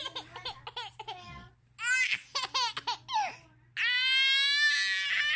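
Toddler laughing hard in short bursts, breaking into one long high-pitched squeal of laughter about four seconds in.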